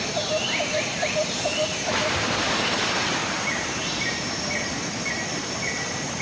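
Muddy floodwater rushing down a rocky slope: a steady noise that grows louder about one and a half seconds in. Rhythmic chirping calls from small animals repeat over it, a few a second.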